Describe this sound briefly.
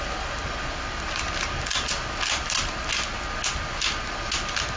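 Plastic 3x3x3 Rubik's cube being turned fast by hand: runs of sharp clicking as the layers snap round, broken by short pauses between sequences of turns.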